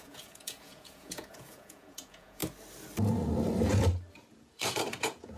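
A cardboard box being opened: a box cutter slitting the packing tape, with small clicks and a longer scrape across the box. A sudden, louder rustle of cardboard and tape about four and a half seconds in as the flaps are pulled open.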